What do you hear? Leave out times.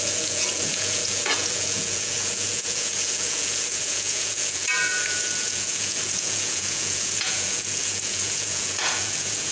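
Sliced onions frying and sizzling steadily in a frying pan.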